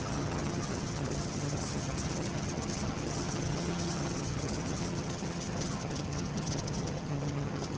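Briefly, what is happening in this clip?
Honda VFR800's V4 engine running at steady cruising speed under heavy wind rush and road noise, its note holding level with small throttle changes.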